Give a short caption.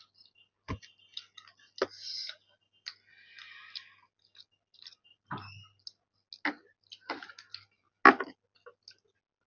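Eating sounds from a fish curry and rice meal: chewing and small scattered clicks and taps against the plate.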